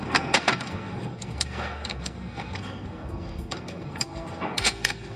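Sharp plastic clicks and rattles of wiring connectors and cables being handled in an electric car's front compartment, clustered a little before half a second in and again around four and a half seconds in, over a steady low hum.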